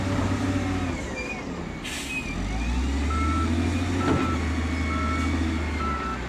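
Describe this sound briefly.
Diesel engines of heavy earthmoving machines running steadily.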